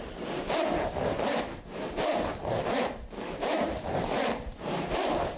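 A pair of smovey rings being swung crosswise, the steel balls inside the spiral plastic rings rolling around them with a rhythmic rushing rattle. It surges about once every three quarters of a second, with each swing.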